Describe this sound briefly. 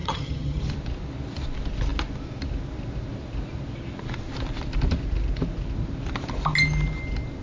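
Hands opening a printer's cardboard box.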